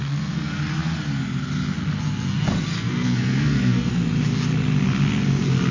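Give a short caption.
Motocross dirt bike engine running and revving as the bike rides, its pitch repeatedly rising and falling.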